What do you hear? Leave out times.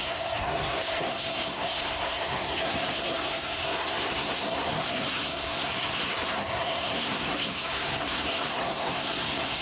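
Corded stick vacuum running steadily with a constant whine while sucking up confetti from carpet. A dense crunchy crackle comes from the pieces rattling up through the head into the clear dust cup.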